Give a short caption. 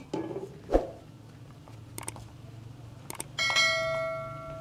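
Light clinks and knocks of kitchen utensils and dishes.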